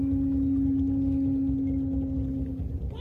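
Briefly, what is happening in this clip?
A conch shell trumpet (Hawaiian pū) blown in one long, steady note.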